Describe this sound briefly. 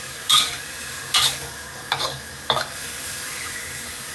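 Hairy gourd and minced pork sizzling in a wok, stir-fried with a metal spatula that scrapes and knocks against the pan.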